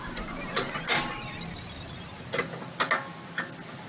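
Spring-steel anti-rattle clip being snapped back onto a Mercedes W164 rear brake caliper: a few sharp metallic clicks, the loudest about a second in with a brief ring.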